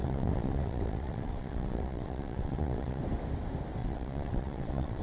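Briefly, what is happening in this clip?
Wind buffeting on the microphone of a camera mounted on the outside of a car, over the low noise of the car's engine and tyres as it rolls slowly forward, rising and falling unevenly.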